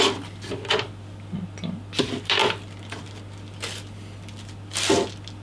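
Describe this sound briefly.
Plastic packaging bags being handled while unpacking: a few separate sharp rustles and clicks.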